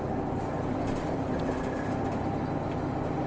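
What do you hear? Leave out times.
City bus on the road, heard from inside the passenger cabin.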